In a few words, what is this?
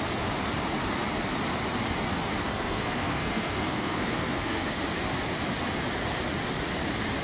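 river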